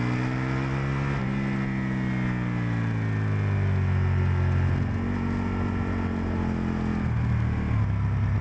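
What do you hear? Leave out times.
Onboard sound of an Aprilia RSV-R's V-twin engine at speed on track. Revs rise under acceleration and fall away when the throttle is shut for the corners, several times over, with a steady rush of wind and road noise.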